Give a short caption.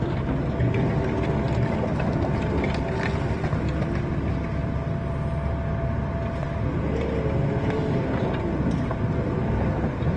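A mobile crane truck's engine running steadily with a held tone.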